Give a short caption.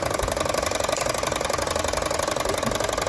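Wind-up clockwork timer of a shape-matching board game ticking rapidly and steadily as it runs down.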